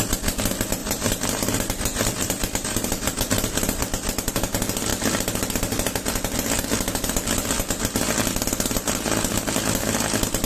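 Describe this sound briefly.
Homemade single-cylinder two-stroke model engine of about 12 cm³ running steadily, a fast even stream of firing pulses.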